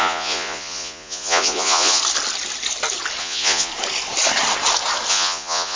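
Water splashing and trickling in irregular bursts, with a couple of sharper splashes between three and a half and four and a half seconds in.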